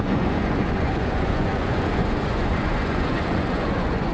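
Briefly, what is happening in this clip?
Go-kart engine running under load, heard from the driver's seat, its pitch rising and falling with the throttle through the bends and along the straight.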